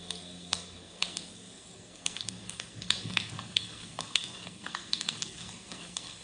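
Mustard seeds and urad dal frying in hot oil in a kadai: a steady sizzle with sharp pops and crackles. From about two seconds in, a wooden spatula stirs them and the pops come thick and fast.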